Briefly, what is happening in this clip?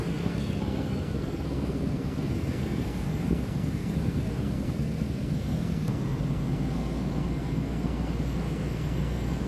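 Steady engine and road noise from a vehicle driving through city streets at night, with other cars and motorbikes passing.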